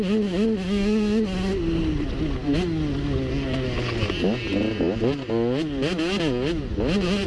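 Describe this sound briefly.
Motocross bike engine ridden hard at race pace.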